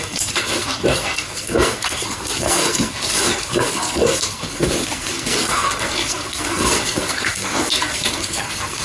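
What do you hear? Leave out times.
A sow eating from a concrete feed trough, with pig sounds.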